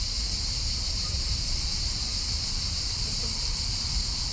Parque Vale do Silêncio, Lisbon, Portugal - Summer cicadas
High volume cicadas on the park, Church-audio binaurals + zoom H4n